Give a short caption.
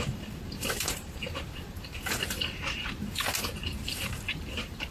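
A person chewing and eating Chinese takeout food close to the microphone: faint, irregular clicks and crunches of mouth and chewing sounds.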